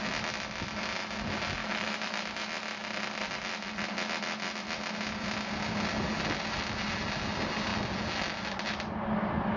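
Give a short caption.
Electric arc welding on an ATV frame.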